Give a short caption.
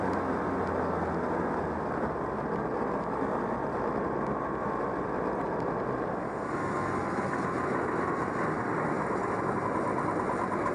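1969 Polaris Mustang snowmobile's JLO 372 two-stroke engine running steadily as the sled travels along a snow trail.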